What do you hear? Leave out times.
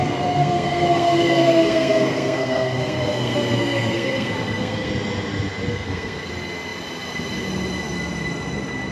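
Class 377 Electrostar electric multiple unit running into the platform and braking.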